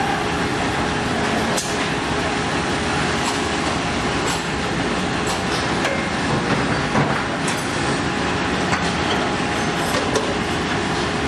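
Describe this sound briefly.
Engine-plant factory floor noise: a hiss of compressed air with scattered clinks of metal parts.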